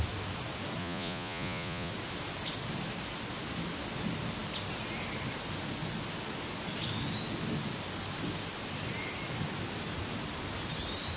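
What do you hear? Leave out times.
Steady, high-pitched drone of a summer insect chorus, with scattered faint short chirps over it. A few dull low thumps.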